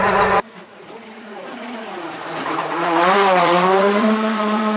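Volkswagen Polo R WRC rally car engine. A steady engine note cuts off abruptly just under half a second in, then the car's engine grows from faint to loud as it approaches and passes, its pitch wavering at the loudest point.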